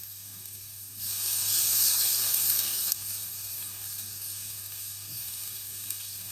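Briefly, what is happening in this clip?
Stir-fried vegetables sizzling in a small non-stick pan on an induction hob as a wooden spoon stirs them.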